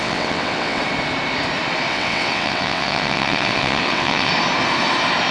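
Airbus A320's twin jet engines at takeoff thrust through the takeoff roll and lift-off: a steady jet noise with high whining tones, slowly growing louder.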